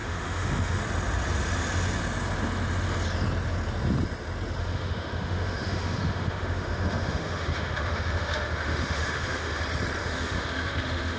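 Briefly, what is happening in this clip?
Diesel engines of a hydraulic excavator and crawler bulldozers running steadily as they work in soft earth fill. A handful of sharp knocks break through the engine drone.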